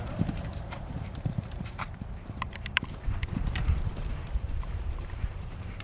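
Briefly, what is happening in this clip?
Horse cantering on sand arena footing.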